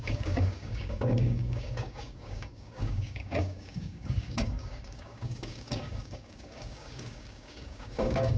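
Scattered knocks and scrapes of an iron fire rod against the logs and metal of a steam locomotive's firebox as the wood fire is being lit. The loudest knock comes about a second in, with another cluster near the end.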